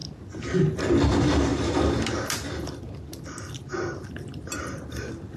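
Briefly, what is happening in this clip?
A person chewing and licking her fingers while eating by hand.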